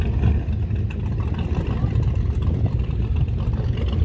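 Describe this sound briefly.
Motorboat engine running steadily at low speed, a continuous low rumble, with wind buffeting the microphone.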